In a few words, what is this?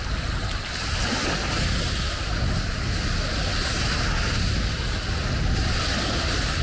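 waves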